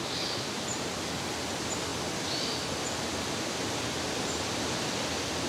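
Steady outdoor nature ambience: an even rushing hiss with a few faint, high bird chirps scattered through it, the brightest near the end.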